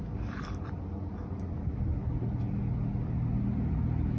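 A vehicle engine running with a steady low hum that slowly grows louder.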